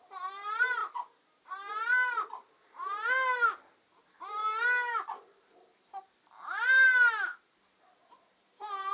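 A baby crying in a string of wails, each under a second long and rising then falling in pitch, coming about every second and a half; the longest and loudest wail is about seven seconds in.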